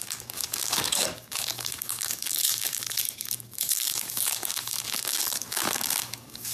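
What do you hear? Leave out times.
Foil wrapper of a Topps baseball card pack being torn open and crinkled by hand. After a few faint clicks.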